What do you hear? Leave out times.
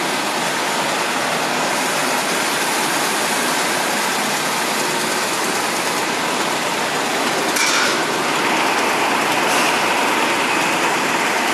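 Tomato sorting and packing line running.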